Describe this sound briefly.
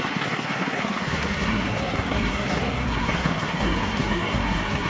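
The small engine of a Woodland Mills HM130 portable bandsaw mill running steadily while the band blade saws through a beech log.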